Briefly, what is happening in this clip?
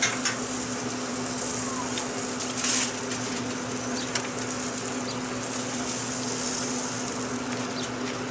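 Rack of lamb sizzling on the hot grates of a Pit Boss grill: a steady hiss with a low, steady hum underneath, and a few sharp metal clicks from tongs as the racks are lifted off.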